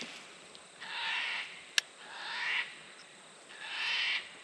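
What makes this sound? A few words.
fox whistle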